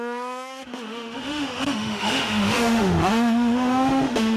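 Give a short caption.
Rally cars at racing speed on special stages, one after another.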